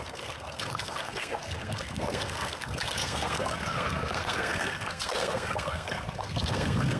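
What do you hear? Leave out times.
Kayak paddling: water splashing and dripping from the paddle strokes, with wind noise on the microphone.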